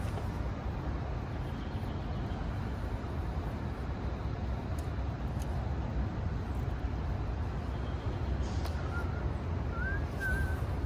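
Steady low outdoor rumble, with a few short, thin bird chirps near the end.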